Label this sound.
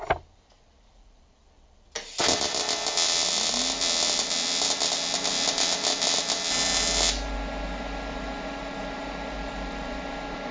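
TIG welder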